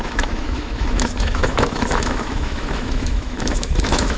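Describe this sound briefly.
Mountain bike rolling over a rough, rocky dirt trail: a steady low rumble of wind and trail noise on the action camera's microphone, with frequent clicks and rattles from the bike and stones under the tyres.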